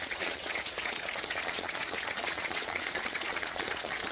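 A large crowd applauding: many hands clapping at once.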